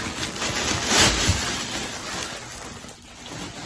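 Clear plastic wrapping bag crinkling and rustling as a backpack is pulled out of it, loudest about a second in and dying down near the end.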